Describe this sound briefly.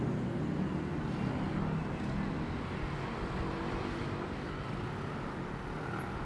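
City street traffic: car and motor scooter engines running and passing at road speed.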